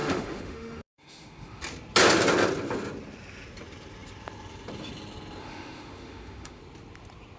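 Two loud crashes with a rattling tail, at the start and again a little past one and a half seconds in, from heavy material being unloaded around a small cargo truck's metal bed. Then a steady, lower outdoor background with a few faint clicks.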